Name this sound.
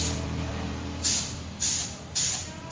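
spray can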